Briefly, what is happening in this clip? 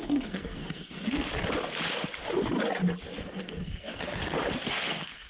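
Hand ice auger being cranked through wet, slushy ice.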